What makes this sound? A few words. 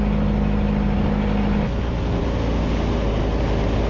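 boat engine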